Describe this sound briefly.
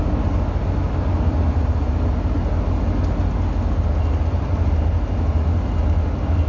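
Car ferry's engines droning steadily under way, with wind and water noise over the deck.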